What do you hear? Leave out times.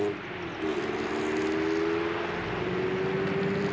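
Ford Mustang pulling out and accelerating away, its engine revving up and dropping back several times as it shifts through the gears.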